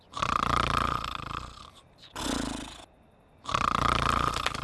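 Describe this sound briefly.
Sleeping sheep snoring loudly in a steady rhythm.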